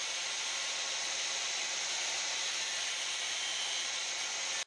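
Handheld angle grinder running under load, grinding the edge of a steel plate: a steady, loud grinding whine. It cuts off suddenly near the end.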